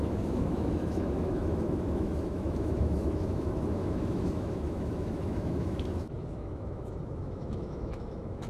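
Continuous low rumbling of an erupting volcano's lava fountain, the Cumbre Vieja on La Palma. The rumble drops a little about six seconds in, and a few faint sharp cracks come through after that.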